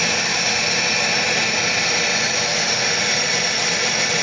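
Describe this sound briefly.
Gas preheating burner for an aluminothermic (thermite) rail weld, burning with a steady rush as it heats the rail ends inside the mould. A thin, high, steady whistle sits over the rush.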